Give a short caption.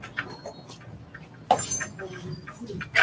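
Slicker brushes raking through a Yorkshire terrier's coat.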